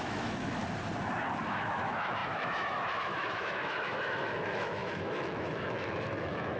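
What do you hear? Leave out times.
Saab 35 Draken jet fighter's afterburning turbojet roaring steadily through a display pass.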